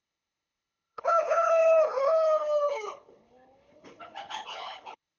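Black Ayam Cemani rooster crowing: one long, loud crow in stepped notes that falls away at the end. About a second later comes a shorter, quieter, rougher call, and the sound cuts off abruptly just before the end.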